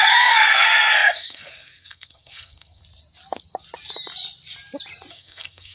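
A gamefowl rooster crows loudly for about a second and a half at the start. After that come softer scratching and rustling sounds as a rooster dust-bathes in loose soil, with a few faint high chirps.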